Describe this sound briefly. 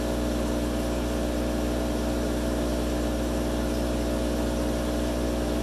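Steady hum of aquarium pump equipment: a constant low drone with a few held tones over a faint hiss, unchanging.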